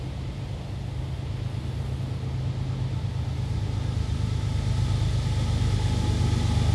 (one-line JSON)
{"title": "Stinging Nettle Trail, Ballwin, Missouri, USA - Stinging Nettle Freight Train", "date": "2020-09-27 10:21:00", "description": "Stinging Nettle Trail. Union Pacific freight train passing in the woods.", "latitude": "38.55", "longitude": "-90.56", "altitude": "137", "timezone": "America/Chicago"}